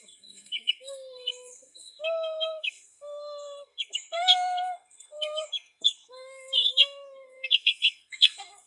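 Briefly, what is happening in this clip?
Chickens calling.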